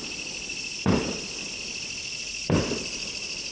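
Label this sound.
fireworks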